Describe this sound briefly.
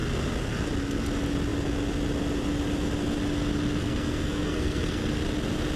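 Honda CBR250R's single-cylinder engine running at a steady cruise on the road, under loud, steady wind rush on the microphone.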